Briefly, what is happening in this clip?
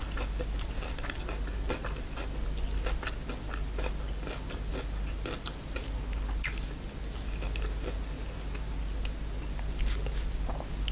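Biting and chewing a crispy baked chicken hawawshi: crunches of the toasted bread crust come at irregular moments.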